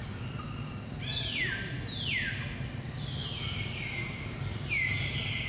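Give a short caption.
Birds calling over and over: short notes that each slide down in pitch, coming in quick runs, over a steady low background hum.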